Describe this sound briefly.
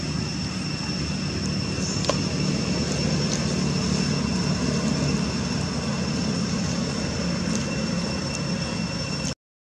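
Steady low rumble with a faint, constant high-pitched whine over it. It is even throughout, with no distinct knocks or calls.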